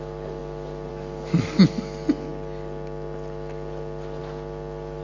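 Steady electrical mains hum, with a brief burst of sound about one and a half seconds in.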